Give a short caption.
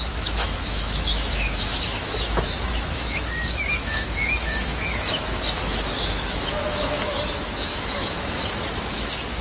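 Birds chirping outdoors, many short high calls scattered throughout, over a steady low rumble and hiss.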